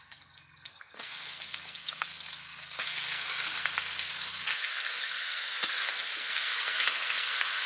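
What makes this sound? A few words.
frying food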